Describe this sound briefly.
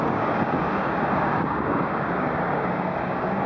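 Sports car engines, Ferraris among them, driving past with a wash of road noise.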